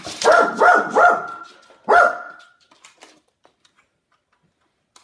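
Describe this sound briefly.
Dog barking excitedly.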